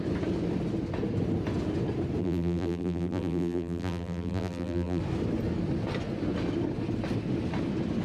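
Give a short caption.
Freight train of tank cars rolling past close by, with a steady rumble of wheels on rail and repeated clicking as the wheels cross the rail joints.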